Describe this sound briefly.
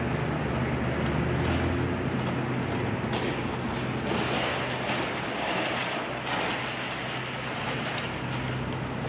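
Hitachi hydraulic excavator's diesel engine running under load as its arm tears into a brick house wall, with a steady din of crunching, cracking and falling brick, wood and debris.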